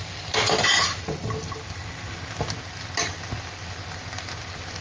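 Cut raw jackfruit pieces being tossed in a non-stick pan and mixed with a metal slotted spoon. There are a few short knocks and clinks of the spoon and pieces against the pan, a quick cluster about a second in and single ones later, over a steady low hum.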